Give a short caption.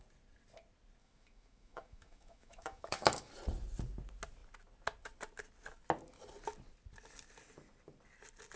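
Plastic and rubber parts of a Makita DX01 dust extraction attachment being handled and fitted together by hand: irregular clicks, knocks and rubbing, with a few sharper snaps.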